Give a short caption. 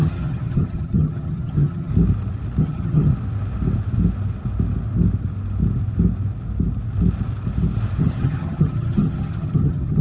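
Inside a car during a hurricane squall: the car is running.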